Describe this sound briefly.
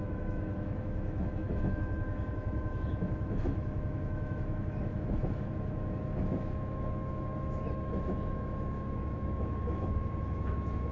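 KiHa 110 diesel railcar's engine working under power on a steep climb, a steady low drone with whining tones that drift slowly in pitch.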